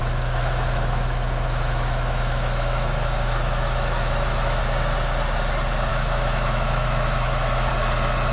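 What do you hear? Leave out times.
Heavy diesel earthmoving machinery running steadily with a deep, continuous drone.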